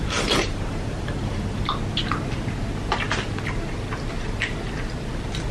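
A person eating chili with a spoon from a paper cup: quiet chewing with a dozen or so scattered short sharp clicks from the mouth and the spoon.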